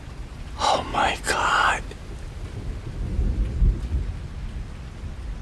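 A low rumbling drone that swells a little over halfway through. About half a second in there is a brief breathy, whisper-like vocal sound lasting about a second.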